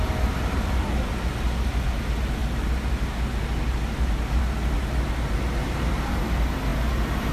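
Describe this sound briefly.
Diesel-driven straddle carriers running with a steady low engine rumble.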